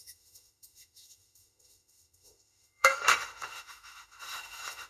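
Near quiet for about three seconds, then sudden metal clinks and clatter as a metal cake tin is handled and moved about on the counter.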